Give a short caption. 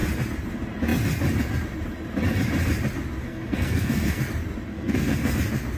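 Freight train of railroad tank cars rolling past close by: a steady rumble.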